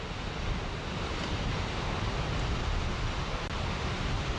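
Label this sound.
waterfall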